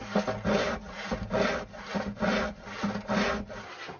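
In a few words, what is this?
hand saw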